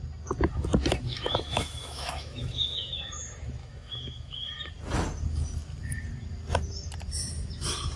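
Outdoor forest ambience: a steady low rumble with a few faint bird chirps, broken by a quick cluster of sharp clicks about half a second in and a single sharp click about six and a half seconds in.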